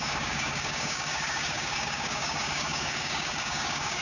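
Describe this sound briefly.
Homemade band sawmill ripping a plank of johar wood, with the band blade cutting through the board and the stationary engine that drives it running steadily underneath.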